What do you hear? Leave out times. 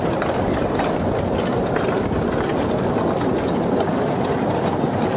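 Empty narrow-gauge slate wagons pushed by hand along the rails.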